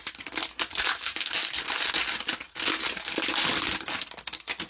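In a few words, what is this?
plastic wrapper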